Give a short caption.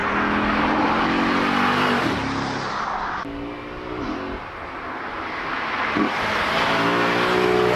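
Lexus IS F's 5.0-litre V8 accelerating hard, its note rising through the revs several times. Each run is broken off abruptly.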